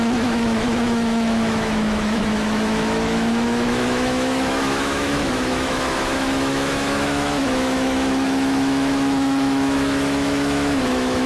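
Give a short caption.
Oreca LMP2 prototype's Gibson V8 engine heard from the cockpit at racing speed, its pitch stepping at each gear change.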